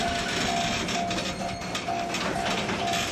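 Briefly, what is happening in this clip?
Level-crossing alarm ringing in a steady, rapid repeating ding, with a JR Freight EF81 electric locomotive and its empty container flatcars rolling past.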